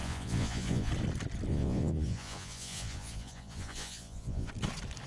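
Water sloshing and splashing as a container of live bait fish is emptied into the water, with many small splashes and drips.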